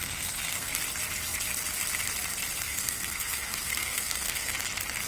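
Steak frying in olive oil in a cast-iron skillet: a steady sizzle with scattered small pops and crackles.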